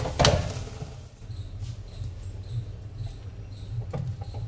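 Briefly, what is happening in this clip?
A flat steel spatula stirring and scraping thick ragi flour halwa against the side of a steel kadai: irregular scrapes and metal knocks.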